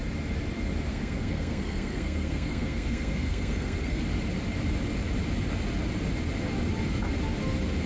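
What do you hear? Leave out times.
Steady low rumble with a thin, steady high whine inside the cabin of a Boeing 777-300ER airliner during pushback.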